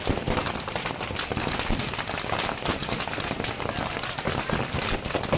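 Firecrackers packed inside burning effigies going off in a rapid, continuous crackle of pops and bangs, with one louder bang about one and a half seconds in.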